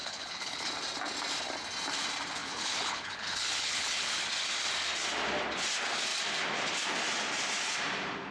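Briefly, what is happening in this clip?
Hand chain hoist (chain block) being hauled to lift a gearbox.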